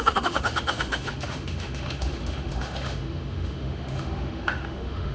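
Spray bottle of moisturizing mist shaken rapidly, the liquid sloshing in quick even strokes that are loudest at first and fade out over about three seconds. A single sharp click follows about two seconds later.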